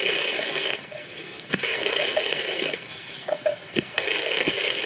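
Water buffalo grazing, tearing and cropping grass with a few sharp crunches. Over it, an unseen source gives three buzzing bursts of about a second each, with short gaps between them.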